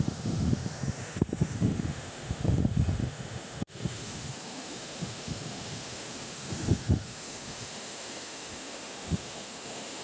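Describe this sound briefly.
Waterfall.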